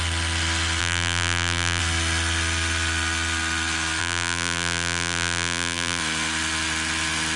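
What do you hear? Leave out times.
Milwaukee M12 12-volt cordless SDS-plus hammer drills boring into concrete block. There are two long, steady runs.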